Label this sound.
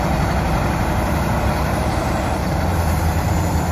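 scraper engine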